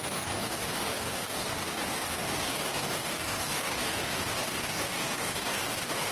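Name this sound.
creek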